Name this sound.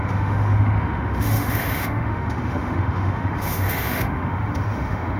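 car engine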